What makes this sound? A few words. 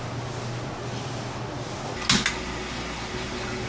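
pouring liquid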